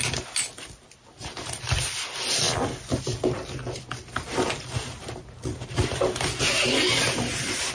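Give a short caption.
Hands folding and pinching binding over the edges of lilac waterproof canvas: irregular rustling, crinkling and small clicks of the stiff fabric being handled.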